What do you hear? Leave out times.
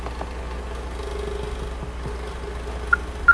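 Steady low electrical hum with faint background noise on the audio line.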